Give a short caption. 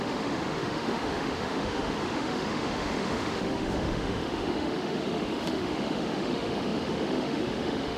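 Steady rush of creek water running over shallow riffles below a dam spillway.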